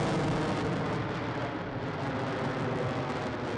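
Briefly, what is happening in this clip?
Lockheed Martin F-22 Raptor's twin Pratt & Whitney F119 turbofans in afterburner, heard as loud, continuous jet noise as the fighter climbs and manoeuvres overhead.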